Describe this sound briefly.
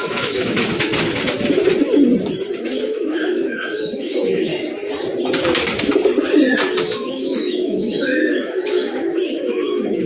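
Pouter pigeons cooing continuously, low rolling coos that overlap one another: the bow-coo of a male courting, puffing its crop and bowing.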